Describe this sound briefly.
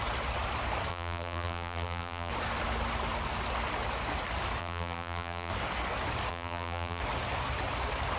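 Steady rush of a small creek flowing, with a low rumble underneath.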